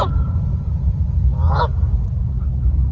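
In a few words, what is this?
goose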